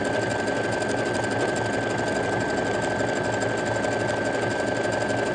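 Electric sewing machine running steadily while stitching a decorative blanket stitch: a rapid, even chatter of needle strokes over a steady high whine.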